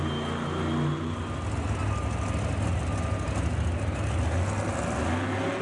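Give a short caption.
Monster truck's supercharged V8 being throttled hard and eased off again and again while the truck is balanced on two wheels, its revs rising and falling.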